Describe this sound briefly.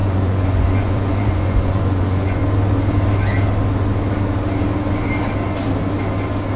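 Steady low electrical hum of a running appliance, with scattered light clicks and knocks.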